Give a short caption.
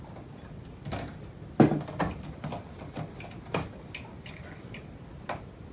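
Irregular light metallic clicks of a multi-prong transfer tool against the latch needles and metal needle bed of a knitting machine, as stitches are lifted off and crossed for a cable.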